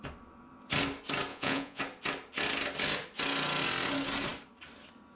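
Milwaukee M18 cordless impact driver hammering on a rusted door-hinge bracket bolt in a string of short bursts, then one longer run of about a second. The bolt is seized and snaps partway down rather than backing out.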